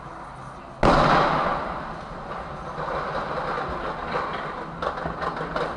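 A truck crash: one sudden loud impact about half a second in, followed by a noisy crashing and clattering tail that slowly fades, with a few sharp clicks near the end.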